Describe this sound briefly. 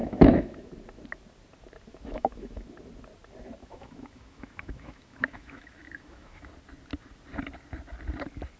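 Water sloshing and splashing around a waterproof camera housing as it is moved at and just below the surface of shallow water, with many small knocks and clicks from handling.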